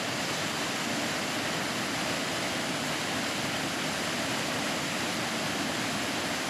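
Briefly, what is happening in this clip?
Mountain river rushing over rocks in white-water rapids and small cascades.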